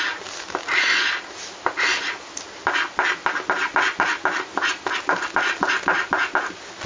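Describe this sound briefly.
A coin scratching the coating off a paper scratch-off lottery ticket.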